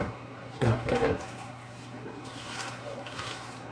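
Kitchenware knocking on a counter: two sharp knocks, the first right at the start and the second about a second in with a short rattle after it, then faint handling noise.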